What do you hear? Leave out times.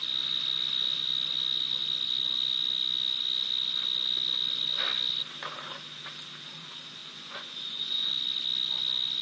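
A night insect trilling at one steady high pitch in long unbroken stretches.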